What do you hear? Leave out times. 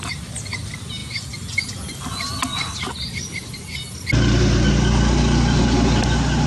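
Outdoor ambience of steady high chirping, from insects or birds, with scattered sharp clicks.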